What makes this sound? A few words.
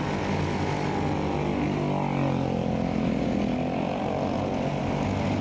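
road traffic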